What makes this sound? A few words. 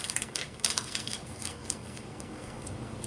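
card pack wrapper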